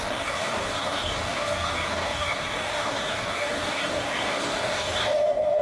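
Huina 1569 radio-controlled toy bulldozer's electric drive motors and gears whining steadily as it crawls on its tracks, growing louder for about half a second near the end.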